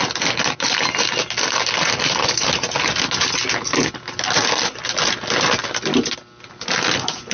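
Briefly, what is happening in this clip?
Clear plastic snack bag of fish crackers crinkling in bursts as it is handled, snipped open with scissors, and the crackers tipped out into a ceramic bowl, with short pauses between bursts.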